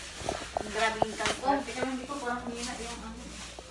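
Indistinct talking in a child's voice, close to the microphone.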